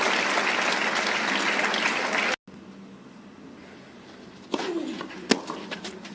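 Tennis crowd applauding steadily after a point, cut off suddenly about two and a half seconds in. A quieter court follows, with a few sharp knocks.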